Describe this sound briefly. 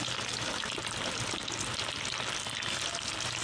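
Masala-coated cauliflower florets deep-frying in hot oil: a steady sizzle full of dense crackling.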